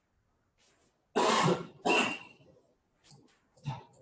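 A man coughing twice, about two-thirds of a second apart, the second cough shorter.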